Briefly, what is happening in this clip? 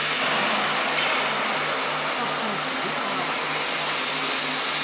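The HS 655 spindle head of a five-axis CNC router milling an aluminium extrusion. It makes a steady, loud cutting and spindle noise.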